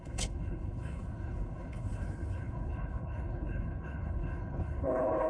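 A CSX freight locomotive's air horn sounds about five seconds in: a loud, several-note chord that starts abruptly. Before it come a steady low rumble and the steady dinging of a railroad grade-crossing bell.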